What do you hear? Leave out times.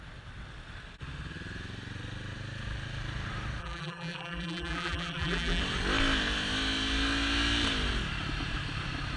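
A few light clicks.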